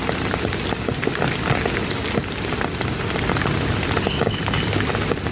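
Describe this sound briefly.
Steady rain falling on wet forest floor, puddles and a plastic groundsheet, with many sharp individual drop hits over an even hiss.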